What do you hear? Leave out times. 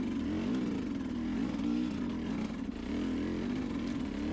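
Enduro dirt bike engine revving up and down continuously while climbing a steep, loose rocky hill at low speed, with a few brief knocks along the way.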